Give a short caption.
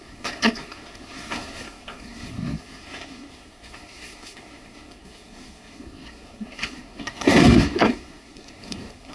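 Kizer Dorado linerlock folding knife being handled and its blade opened and closed: scattered clicks and snaps of the blade and lock, with rubbing of the hand on the handle.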